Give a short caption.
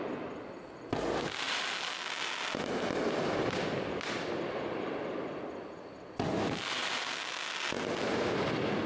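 Doremi 'Striker' 500 g 30-shot fireworks cake firing.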